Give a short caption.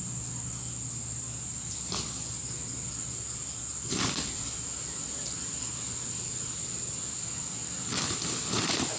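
Steady high-pitched insect drone, broken by a few short, sharp clicks or knocks.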